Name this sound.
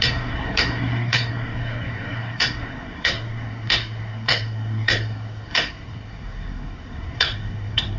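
hand tool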